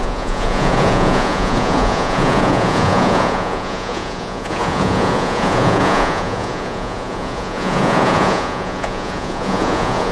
Seawaves inside a seacave
Recorded August 2021 at Naxos Greece with a Tascam DR-100 MK3